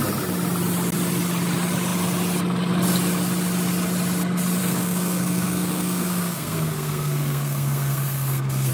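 A motor running steadily with a low hum over a constant hiss. Its pitch drops a step about six and a half seconds in.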